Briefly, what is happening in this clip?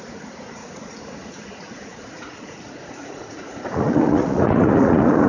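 Steady rain falling, with faint scattered drip ticks.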